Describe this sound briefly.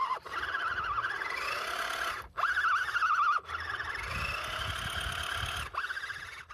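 The electric motor and gearbox of an RGT EX86100 V2 RC crawler whining, the pitch rising and falling as the throttle is worked through mud and water. The whine breaks off and picks up again abruptly several times.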